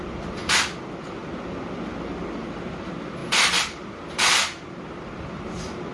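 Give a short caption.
Three short hissing rasps from the handlebar area of a bicycle being assembled.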